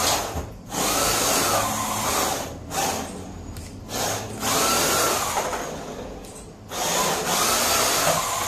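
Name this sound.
RC car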